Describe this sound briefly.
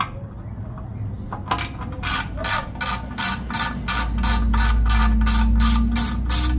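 Ratchet wrench with a 4 mm hex bit clicking in two long runs of quick, even clicks, with a few single clicks between, as it loosens the bolts holding the heat shield on a motorcycle's catalytic converter.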